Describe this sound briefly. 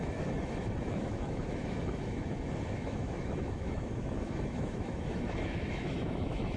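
Mumbai suburban local train running along the track: a loud, steady rumble of wheels and carriages.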